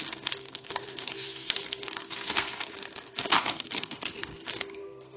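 Foil booster-pack wrapper being crinkled and opened by hand: a dense run of crackling crinkles that eases off about four and a half seconds in.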